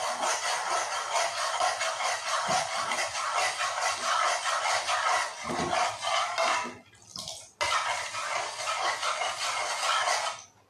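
Metal spoon stirring fast in an aluminium saucepan, scraping and clinking against the pot's bottom and sides. There is a short break about seven seconds in, and the stirring stops just before the end.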